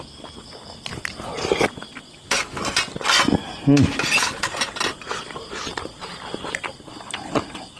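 Close-miked chewing of boiled buffalo skin: wet mouth clicks and smacks, loudest about two and a half seconds in, with a brief hum from the eater just after. Insects trill faintly and steadily behind.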